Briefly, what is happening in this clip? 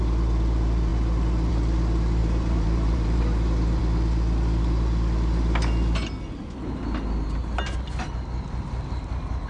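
Fishing boat's inboard engine running steadily, a loud low drone.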